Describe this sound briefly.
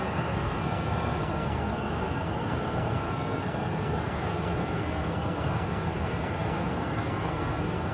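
Steady road, wind and engine noise heard inside the cabin of a car travelling at high speed, around 180 km/h.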